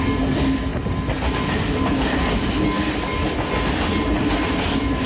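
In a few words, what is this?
level crossing, train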